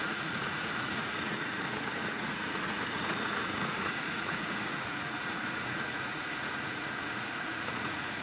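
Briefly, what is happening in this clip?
Electric food processor running steadily, its motor whining at a constant pitch as it grinds plain biscuits into crumbs.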